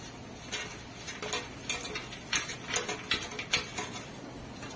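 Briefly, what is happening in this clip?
Small sharp clicks and light clatter as a ceiling light fixture is assembled by hand: a small spanner on a nut, and the housing and parts knocking together.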